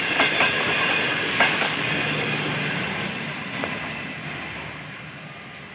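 Millat Express passenger coaches rolling past on the track, wheels clicking over the rail joints. The clicks thin out and the rolling sound fades as the last coach draws away.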